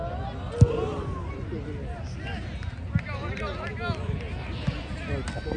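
A football kicked off a tee with a single sharp thump about half a second in, amid spectators shouting and calling out.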